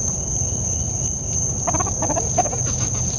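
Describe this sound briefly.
A flock of chickens giving scattered soft clucks as they feed on black soldier fly larvae, over a loud, steady, high-pitched drone of insects.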